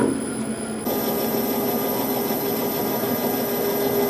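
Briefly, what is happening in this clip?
Lathe turning a nylon bar.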